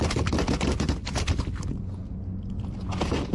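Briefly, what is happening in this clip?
A large fluke flopping in a landing net on a kayak, in three bouts of rapid slapping and rattling over a steady low hum.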